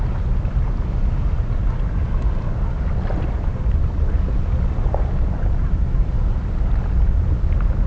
Molo, Punto Franco Nord, Trieste, Italy - at ground level
with ears (mics) close to the dock in massive white stones